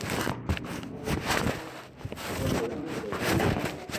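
Rustling, scraping and knocking handling noise on a concealed recorder as people move about, in irregular clicks and scrapes.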